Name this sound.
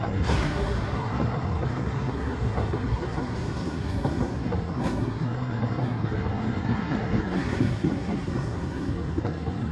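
train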